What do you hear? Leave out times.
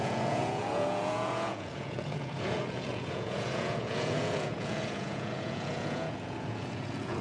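Several full-size demolition derby cars' engines revving and running at once, their pitches rising and falling as the drivers accelerate and back off.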